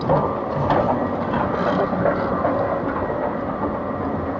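Escalator running downward: a steady mechanical rumble and rattle of the moving steps with a faint hum, and two sharp knocks in the first second, as of stepping onto the step plates.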